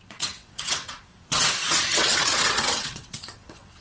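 Die-cast toy car clattering through a hard plastic toy car-carrier truck: a couple of clicks, then a loud rattle lasting about a second and a half, then a few lighter clicks.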